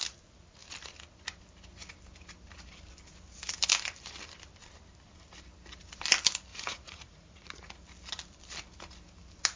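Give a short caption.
Modelling clay crackling and tearing as hands squeeze and pull apart clay macarons, in irregular crinkly crackles.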